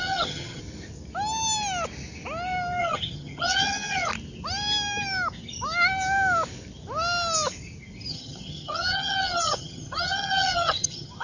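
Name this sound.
kitten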